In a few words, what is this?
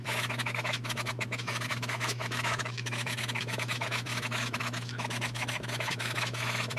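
marker writing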